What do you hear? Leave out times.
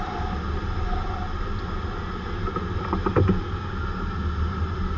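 Steady rush of air over a glider's canopy, heard inside the cockpit.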